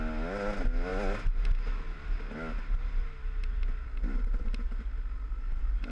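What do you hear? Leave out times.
Dirt bike engine revving up and down over and over as the throttle is worked on a race trail.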